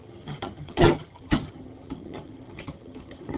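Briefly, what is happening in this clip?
Sheet-metal vent sleeve being worked into a wall opening: scattered metal clinks, taps and knocks.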